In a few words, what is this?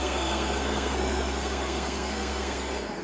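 blender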